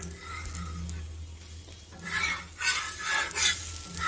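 A spatula scraping and sliding under a dosa on a hot dosa tawa to loosen it for flipping, in several rough scraping strokes in the second half, over a faint sizzle of the frying dosa.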